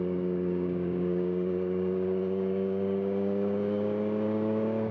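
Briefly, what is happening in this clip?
2017 Triumph Street Triple 765 RS's 765 cc three-cylinder engine through a Scorpion Serket Taper carbon exhaust, pulling hard under acceleration.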